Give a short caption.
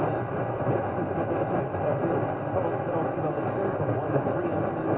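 Steady rushing static from a Philco 37-60 tube radio's speaker, tuned to a distant AM station on 1490 kHz. The noise fills the band up to a sharp treble cutoff, and no clear program audio stands out above it.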